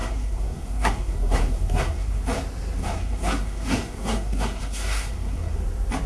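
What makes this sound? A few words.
paintbrush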